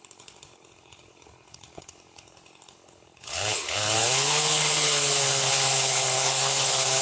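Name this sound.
chainsaw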